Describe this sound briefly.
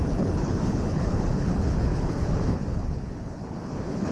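Small waterfall and shallow stream rushing over rocks.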